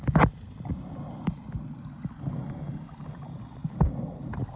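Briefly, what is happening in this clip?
Muffled underwater sound picked up by a submerged camera: a continuous low rumble of moving water, with scattered sharp clicks and knocks throughout.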